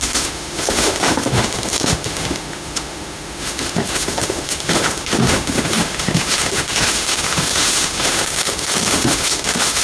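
Clear plastic shrink wrap crinkling and tearing as it is peeled off a Blu-ray box set, in irregular crackles with a quieter stretch about two and a half seconds in.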